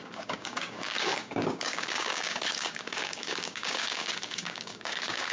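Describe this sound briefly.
Metallic foil blind bag crinkling as it is pulled out of a cardboard blind box and pulled open by hand, a busy, continuous rustle.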